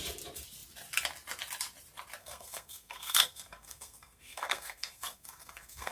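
Small sheet of colour paper rustling and crackling as fingers fold and press creases into it, a run of faint crisp crinkles with a louder crackle about three seconds in.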